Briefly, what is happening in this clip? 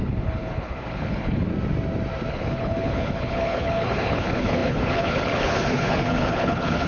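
Passenger train hauled by a class 383 Siemens Vectron electric locomotive running through the station.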